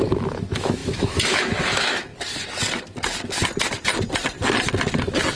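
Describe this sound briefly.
Rustling and footsteps through tall grass and brush, with frequent clicks and knocks from a folding aluminium fishing platform and its leg poles being carried and handled.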